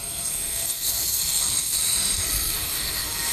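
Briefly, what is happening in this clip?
Outdoor ambience: a steady high-pitched hiss or buzz, with uneven low rumbling on the microphone.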